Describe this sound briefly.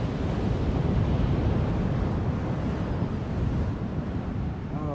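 Sea surf breaking on a sand beach, with wind buffeting the microphone: a steady rushing noise.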